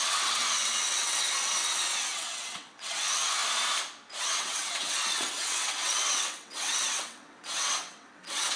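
Power drill whirring, first in one long run of about three seconds and then in a string of short bursts of about a second each. Its motor whine rises and falls in pitch.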